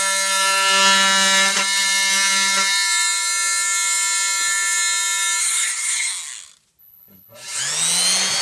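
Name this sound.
power tool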